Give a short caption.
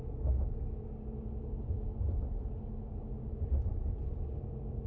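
Steady road noise inside a vehicle's cab cruising at highway speed: a low rumble with a constant engine and tyre hum, and a few brief knocks.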